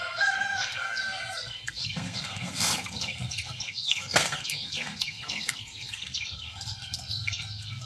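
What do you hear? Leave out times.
Farmyard birds.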